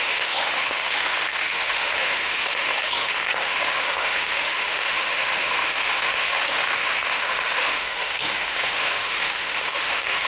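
Torn cabbage sizzling in hot oil over high heat in a metal wok, while a spatula turns and scrapes it. A steady frying hiss, with small clicks from the spatula here and there.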